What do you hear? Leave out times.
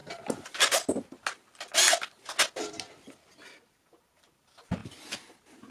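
Cordless drill running in about ten short bursts, one after another, while drilling a small part held in the hand. Before and after the drilling, scattered light clicks and knocks of handling.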